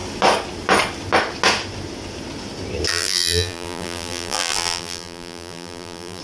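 Sharp knocks and clinks of a cutting board and utensil against a cooking pot as chopped green chilies are scraped into it: four quick taps in the first two seconds, then a few more knocks and scrapes around three and five seconds in.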